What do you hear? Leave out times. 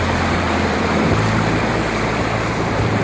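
Strong wind buffeting the microphone and the rush of rough sea around a small sailboat under sail in about 25 knots of wind: a loud, steady noise with a low rumble.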